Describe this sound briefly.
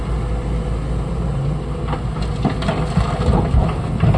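A SANY crawler excavator's heavy diesel engine running steadily while its bucket digs into broken rock and drops loads into a dump truck's steel body, with several bursts of rock scraping and clattering.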